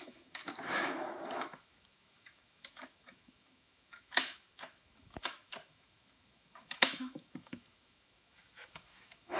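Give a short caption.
Thin plastic icing bag crinkling and rustling in irregular bursts as crushed Orbeez are scooped into it, with a few sharp knocks of a small plastic cup.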